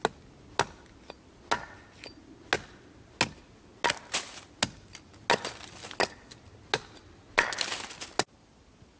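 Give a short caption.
Small 600 g Urnieta forest axe chopping into a wooden blank braced on a stump, hewing it flat into a board.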